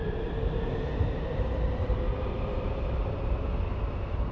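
Metro station elevator running: a steady low rumble with a faint hum that fades out about halfway through.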